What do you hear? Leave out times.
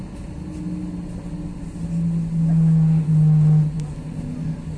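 Interior of a moving Pesa Fokstrot 71-414 low-floor tram: a steady low hum that swells and fades several times over a continuous rolling rumble, with scattered clicks and knocks.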